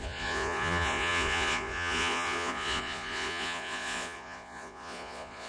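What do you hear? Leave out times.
Manual push reel mower rolling across grass, its spinning blade reel making a steady whirring rasp as it cuts.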